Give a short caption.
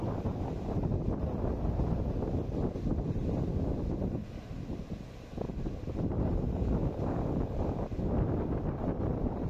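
Strong wind buffeting the microphone in a heavy low rumble, over surf from a rough sea breaking on a sandy beach.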